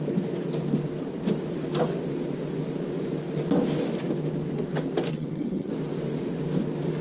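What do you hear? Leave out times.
Steel drywall trowel clacking and scraping against its hawk and the wall while joint compound is loaded and spread: a few sharp clacks.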